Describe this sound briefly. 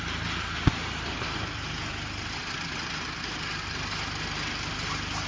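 Engine of a 27 hp tracked skid steer loader running steadily while the machine manoeuvres.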